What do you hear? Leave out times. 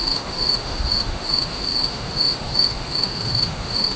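A cricket chirping steadily in a quick, even pulsing rhythm over the soft, steady rush of a shallow river running over stones.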